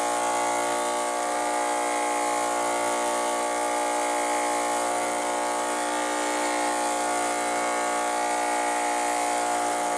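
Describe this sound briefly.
Homemade shaker table running, vibrating a wooden mold filled with a thick cement and grog mixture so that it flows and levels.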